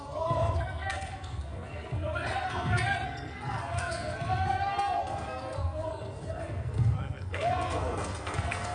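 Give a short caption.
Floorball players shouting calls to each other, echoing in a large sports hall, over frequent low thuds from play on the court floor.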